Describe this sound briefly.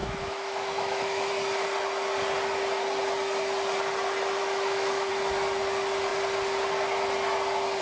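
Numatic Henry Wash wash-vacuum running steadily as its wand sprays and sucks.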